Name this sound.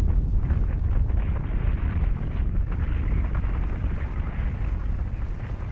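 avalanche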